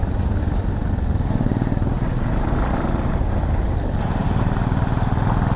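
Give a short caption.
Motorcycle being ridden along a road, its engine running steadily under a loud low rumble.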